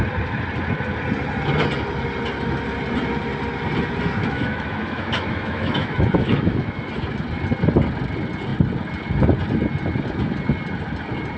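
Komatsu D65E crawler bulldozer's diesel engine running at a steady idle, with a few short knocks now and then.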